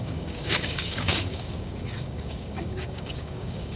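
Leaves and twig rustling as a branch is handled, a few brief rustles about a second in, over a steady high insect drone in the background.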